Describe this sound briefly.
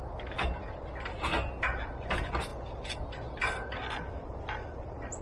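Irregular rustles and sharp clicks of shade cloth and string being handled as the cloth is pulled taut and tied off.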